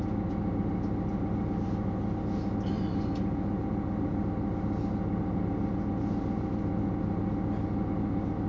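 Class 641 diesel railcar's engine idling steadily while the railcar stands at a station, heard from inside the passenger compartment as an even low hum.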